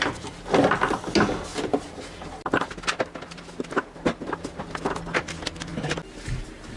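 Irregular plastic knocks, clicks and rattles as a Honda Civic's plastic air intake resonator is worked loose and lifted out of the engine bay.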